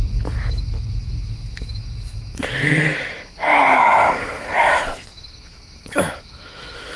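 A low rumbling drone fades out during the first couple of seconds. Then come a person's heavy breaths or gasps, three about a second apart, the middle one loudest, and a short, sharp intake of breath near the end.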